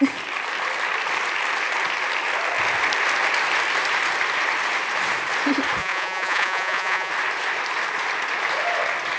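Audience applauding steadily, the clapping starting just after the speaker's closing words.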